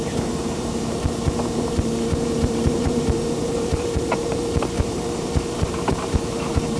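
Dull low thumps of bodies moving and landing on a backyard trampoline mat, a few each second, over a steady hum.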